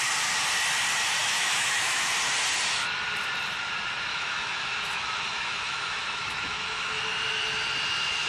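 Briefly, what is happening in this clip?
Twin Pratt & Whitney F119 turbofans of an F-22 Raptor running at taxi power.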